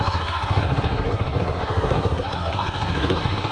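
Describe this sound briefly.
Single-cylinder diesel engine of a two-wheel power tiller chugging steadily under load as it works the soil.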